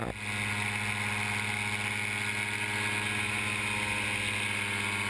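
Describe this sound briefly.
Paramotor's Simonini two-stroke engine and propeller running steadily in flight, with wind rushing past.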